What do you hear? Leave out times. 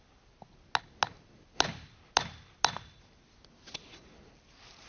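Club hammer striking a steel splitting iron (Sprengeisen) set on a granite paving stone: about ten sharp, ringing metal-on-metal blows, some in quick runs of two or three, which split the stone.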